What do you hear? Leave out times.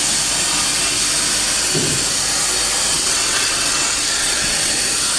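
CNC plasma torch cutting steel plate.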